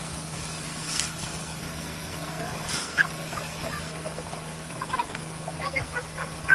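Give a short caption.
Water gushing steadily from a black pipe onto the dirt, over a steady low hum.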